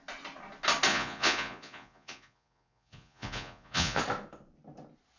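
Sheet-metal heat shield and hanging bracket knocking and rattling against the wall as they are worked into place, with small parts clinking. The sharp knocks come in two clusters, one about half a second in and another about three seconds in.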